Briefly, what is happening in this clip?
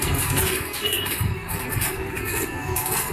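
Combro (cassava fritters) deep-frying in a wok of hot oil, a steady sizzle, over the low rumble of street traffic and car engines.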